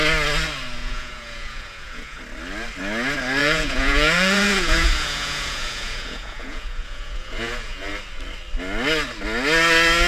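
Motocross dirt bike engine ridden hard, revving up and backing off several times as it accelerates along straights and slows for corners.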